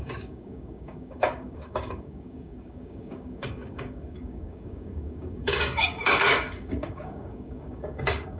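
Metal spatula clinking and scraping against an electric pizzelle iron and a wire cooling rack as pizzelles are lifted out and set down, with scattered light clicks and a louder clatter about five and a half seconds in.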